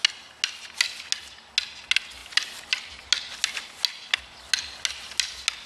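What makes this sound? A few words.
sticks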